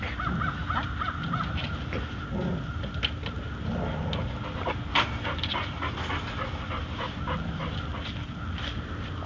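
Dog panting and softly whining, with a few light taps and clicks; the sharpest click comes about four and a half seconds in.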